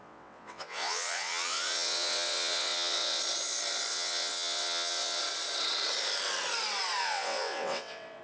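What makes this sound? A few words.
miter saw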